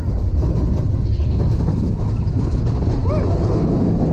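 Mine-train roller coaster car running along its track: a steady, loud rumble and rattle from the wheels and the car.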